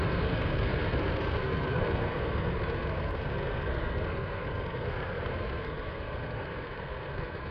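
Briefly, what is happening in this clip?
Ocean waves breaking on a sandy beach and washing up the shore as a continuous wash of noise.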